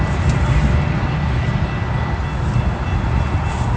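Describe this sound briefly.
A steady low rumble.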